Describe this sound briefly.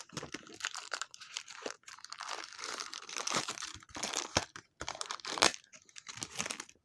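Clear plastic bag crinkling and rustling as a small figure is unwrapped by hand, with a couple of sharp snaps along the way.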